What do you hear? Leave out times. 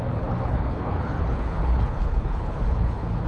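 Wind buffeting the microphone of a bicycle-mounted camera, mixed with road and street traffic noise.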